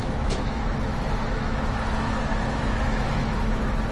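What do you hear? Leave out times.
Bus engine and tyres running steadily at motorway speed, heard from the driver's cab.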